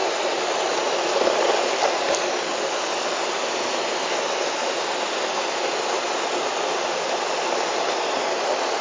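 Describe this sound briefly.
Small waterfall pouring over a rock face into a shallow pool: a steady rush of falling and splashing water.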